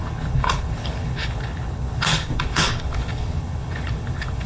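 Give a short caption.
Scattered sharp plastic clicks and knocks as Corsair Vengeance DDR4 memory sticks are handled and pushed into a motherboard's RAM slots, several coming in quick pairs.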